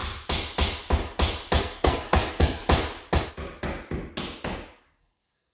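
Rapid, even hammer taps driving wooden shims into the gap between a door jamb and its rough opening, about three or four a second, pausing briefly near the end before starting again.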